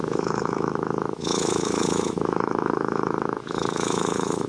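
Cat purring close up, a fast steady rattle that alternates in phases about a second long, as with each breath in and out. The sound drops out for an instant near the end.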